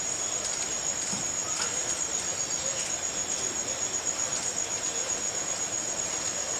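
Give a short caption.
Rainforest insect chorus: a steady, high-pitched, pulsing trill that goes on without a break, with a few faint ticks over it.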